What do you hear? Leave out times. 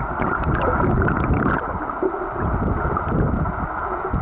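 Water heard underwater in shallow surf: a steady hiss of churning water and sand.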